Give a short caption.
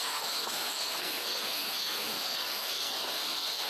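Mountain forest ambience: a steady high hiss.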